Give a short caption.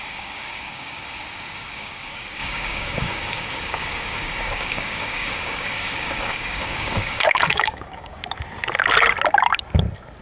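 Steady rush of river water over rapids, slowly fading.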